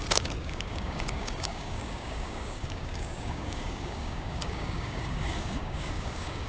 river Drava, Dvorjane - gravel walk, summer